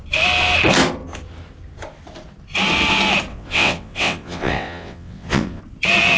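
Cordless drill/driver run in three short bursts, each spinning up to a steady whine and winding down, as it drives screws into the mower engine's carburetor assembly. Small clicks and knocks of handling fall between the bursts.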